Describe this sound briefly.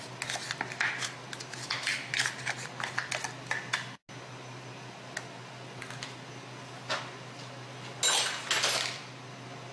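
Takeaway food being unpacked.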